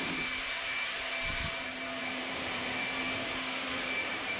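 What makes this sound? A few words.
leaf blower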